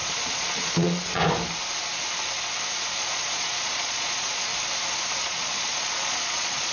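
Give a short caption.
Steady sizzle of frozen corn and red and green bell peppers frying in a hot oiled pan, browning as their moisture cooks off.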